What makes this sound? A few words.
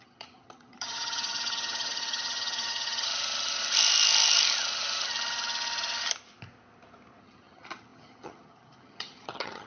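film camera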